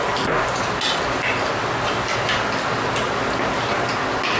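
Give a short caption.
Close-miked eating sounds: about half a dozen scattered sharp clicks and smacks of chewing and utensils.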